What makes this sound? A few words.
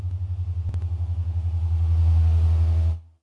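hum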